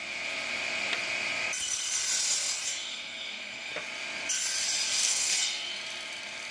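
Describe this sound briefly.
Table saw running steadily with a whine.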